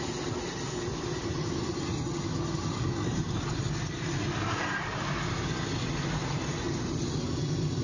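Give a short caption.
Car engine and road noise heard from inside the cabin while driving, steady throughout.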